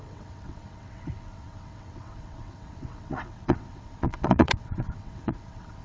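Computer mouse clicked several times in quick succession, about three to five and a half seconds in, over a steady electrical hum.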